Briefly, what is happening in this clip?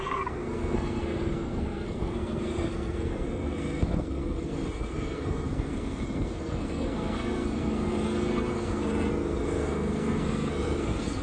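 Pickup truck engines revving hard, the pitch rising and falling, while the rear tyres spin and squeal against the asphalt in smoky burnouts and donuts.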